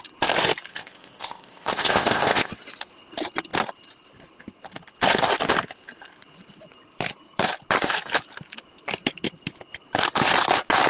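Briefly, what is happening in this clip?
Crushed ice and hard plastic cups and containers clattering and scraping as iced drinks are assembled by hand, in a series of short irregular bursts.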